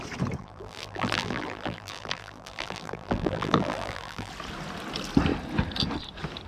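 Plastic sit-on-top kayak being launched from a sandy shore: the hull sliding and splashing into the shallows, with irregular knocks and thumps against the hull as it is boarded, the loudest a little before halfway and about two-thirds of the way through.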